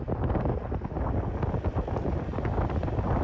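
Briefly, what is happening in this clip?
Wind buffeting the microphone: a loud, steady low rumble with a hiss above it, broken by a few short clicks.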